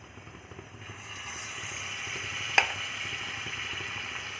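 Batter-coated mushroom pieces deep-frying in hot oil, the sizzle starting about a second in and building, over a low steady hum. One sharp click near the middle.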